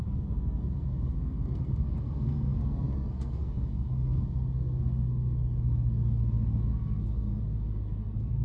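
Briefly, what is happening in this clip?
BMW M550i's twin-turbo V8 and its tyres giving a steady low rumble while driving.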